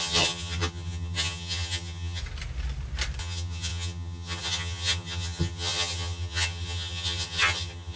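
Packing noises: papers and plastic shipping mailers being handled, with scattered rustles and light knocks. A sharper knock comes about seven and a half seconds in, over a low steady hum.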